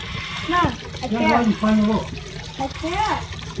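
Soft fizzing of breath blown through a soapy hand towel on a plastic bottle, pushing out a foam bubble snake. Faint voices talk quietly through the middle of it.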